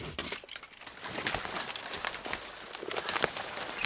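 Dry dead branches and twigs cracking and snapping irregularly as they are broken off and dragged through brush and leaf litter.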